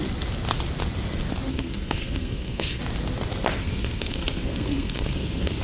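Night insects such as crickets chirring in a steady high-pitched drone, broken by a few scattered sharp clicks, the loudest just under three and a half seconds in.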